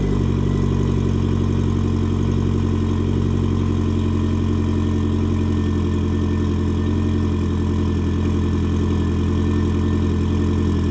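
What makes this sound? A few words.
car engine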